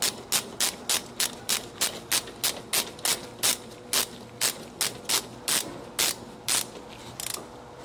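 14 mm ratcheting wrench tightening a rear brake caliper bolt, its pawl clicking on each back-swing. The clicks come about three a second, slow to about two a second, and stop about six and a half seconds in. A brief clatter follows near the end.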